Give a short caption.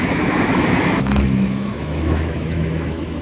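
Road traffic.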